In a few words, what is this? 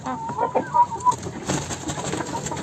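chickens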